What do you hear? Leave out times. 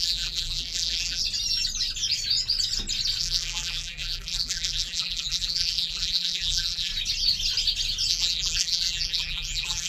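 Caged European greenfinches chirping and twittering, many calls overlapping in a continuous dense chatter.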